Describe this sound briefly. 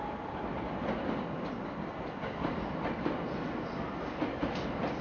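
JR E231-series electric train approaching, with a steady rumble and its wheels clicking over rail joints and points.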